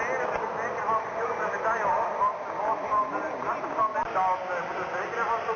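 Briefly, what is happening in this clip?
Many overlapping voices of spectators talking, a steady babble with no single clear speaker.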